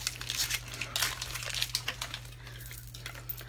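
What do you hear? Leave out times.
Foil Pokémon trading-card booster pack wrapper crinkling and rustling as it is torn open and handled.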